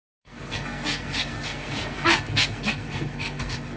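A Pomeranian panting hard in excitement, quick breaths about four a second.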